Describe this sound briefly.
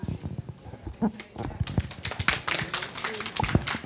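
Felt-tip marker writing on flip chart paper, a quick run of short scratchy strokes with a few soft knocks, picked up close by a handheld microphone.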